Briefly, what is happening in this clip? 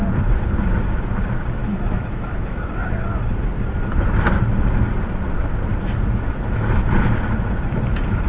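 Wind buffeting the microphone: a low, gusty rumble that swells and eases.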